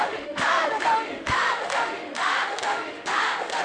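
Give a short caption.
A large crowd chanting and cheering together in rhythm.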